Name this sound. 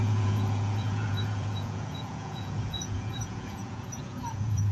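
vehicle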